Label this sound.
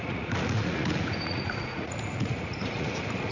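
basketball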